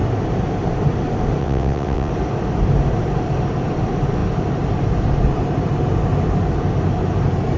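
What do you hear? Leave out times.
Steady engine and tyre rumble heard inside a car's cabin while driving.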